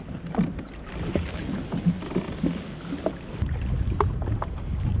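Sea water lapping and slapping against the hull of a drifting jet ski, with scattered small clicks and knocks. A low rumble grows louder about two thirds of the way in.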